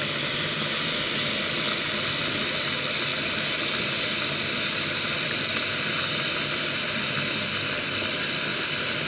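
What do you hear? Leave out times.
Kitchen tap running into a stainless steel bowl in the sink, filling it with water.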